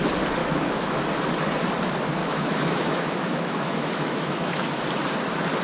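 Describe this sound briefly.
Steady wash of the sea against the shore, an even hiss with no break, with a couple of faint ticks.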